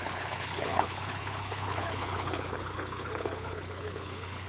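Water pouring and trickling off a Mitsubishi Pajero fresh out of a river, over a steady low hum of its engine running. One sharp knock about half a second in.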